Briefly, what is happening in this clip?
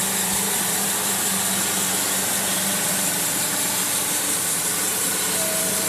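Wood-Mizer LT70 band sawmill running, its engine and band blade sawing through a cypress log.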